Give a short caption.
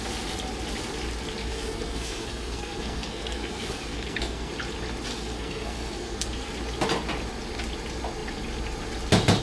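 Pla kang catfish pieces deep-frying in a wok of hot oil, a steady bubbling sizzle.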